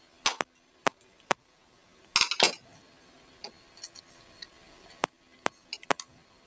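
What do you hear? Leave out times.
Sharp, irregular metal clicks and taps of a screwdriver against a hair clipper's steel blades and blade screws as the blades are fitted and the screws turned.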